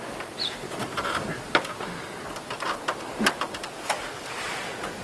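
Light scattered clicks and knocks as a long metal veranda beam is handled and set onto its metal posts by two people on aluminium stepladders.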